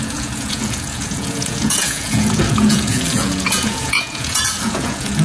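Tilefish pieces sizzling in oil on a teppanyaki steel griddle, scale side down, with several sharp metal clicks of a spatula and carving fork against the griddle in the second half.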